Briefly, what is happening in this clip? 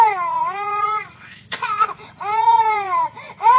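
Baby crying hard.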